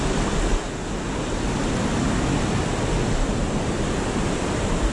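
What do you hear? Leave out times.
River rapids rushing over rock ledges: a steady, even wash of white water.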